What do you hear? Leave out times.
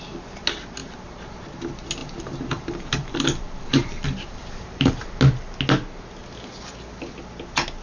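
Irregular clicks and knocks of plastic and metal parts of a Heat Boys x Snap Mecha Leonardo action figure being handled and fitted together, with brief rustling in between.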